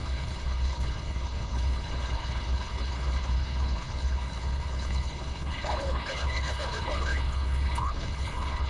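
Wind buffeting a moving microphone, a steady low rumble, with a faint steady whine above it. About five and a half seconds in, a bird sings a short run of quick warbling notes for a couple of seconds.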